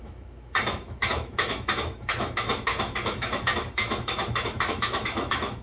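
Electric winch lowering a car body, giving a rapid, regular clicking of about three clicks a second over a low hum.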